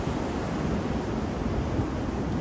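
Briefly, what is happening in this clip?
Ocean surf and wind in a steady, even rush, with a few faint ticks now and then.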